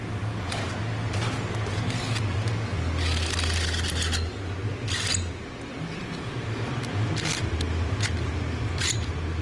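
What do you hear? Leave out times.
A steady low hum that drops out briefly a few times, with scattered sharp clicks and knocks of metal parts being handled on a bench vise.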